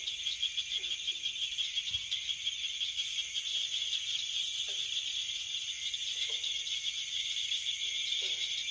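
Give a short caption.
Dense, steady insect trilling, like a night chorus of crickets.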